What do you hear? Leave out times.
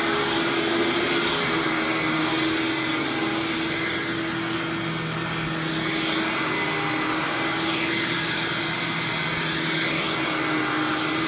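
Hoover WindTunnel Supreme U5458-900 upright vacuum running on its 12-amp Maytag-era motor, with the brush roll turning as it is pushed across carpet. It runs smoothly, a steady motor hum whose pitch wavers slightly now and then.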